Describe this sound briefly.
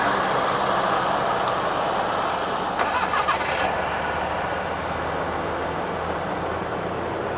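Motor vehicles running near the microphone.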